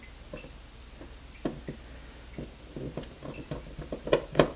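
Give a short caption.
Small Phillips screwdriver turning a tiny screw into a calculator's metal shield plate: faint scraping and scattered light clicks of the tip in the screw head.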